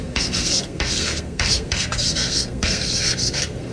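Chalk writing on a blackboard, faint: a run of scratchy strokes with short breaks between them.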